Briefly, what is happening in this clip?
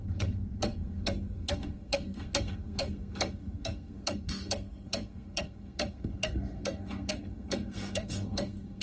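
A one-day cuckoo clock's movement ticking faintly, with a steady, evenly spaced tick-tock from the pendulum.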